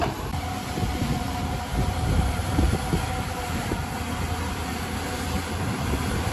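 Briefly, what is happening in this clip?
Shantui DH17C2 crawler bulldozer working: its diesel engine running hard with the clatter of its steel tracks.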